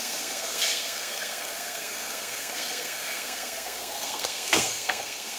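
Ice hockey rink ambience with skates and sticks on the ice. About four and a half seconds in there is a loud bang as players hit the boards and glass right beside the camera, followed by a smaller knock.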